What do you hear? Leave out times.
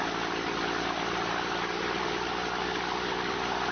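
Boat engine running steadily under way: a constant drone with a loud hiss of wind and water over it. The drone's pitch and tone change abruptly a few times.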